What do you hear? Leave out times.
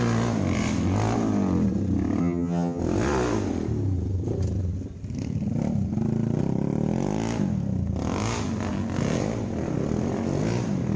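Off-road motorcycle engines revving and easing off again and again, with scattered short knocks.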